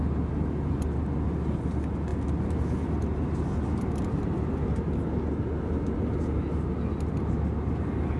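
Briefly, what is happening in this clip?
Airbus A320 cabin noise in cruise: a loud, steady low rush of airflow and engine noise.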